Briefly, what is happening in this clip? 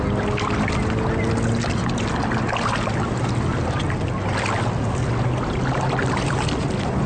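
Paddles of a two-person inflatable kayak dipping and splashing in seawater, stroke after stroke, over a steady low hum that drifts slightly in pitch.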